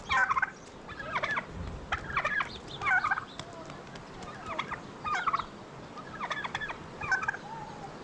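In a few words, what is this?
turkey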